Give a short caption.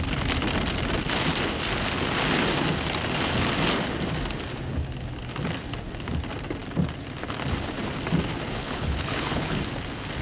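Heavy rain drumming on a car's roof and windshield, heard from inside the car.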